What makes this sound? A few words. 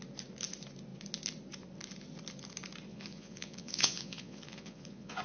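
plastic bag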